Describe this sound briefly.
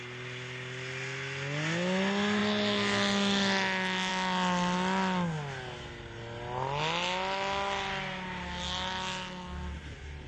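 Snowmobile engine revving hard as the sled ploughs through deep powder.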